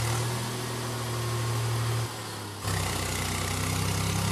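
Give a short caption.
Swaraj 834 XM tractor's three-cylinder diesel engine running under load as it pulls an implement through deep wet mud, its note rising and falling a few times.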